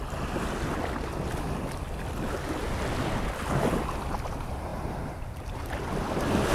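Ocean surf washing steadily, with one wave swelling up about halfway through and another near the end.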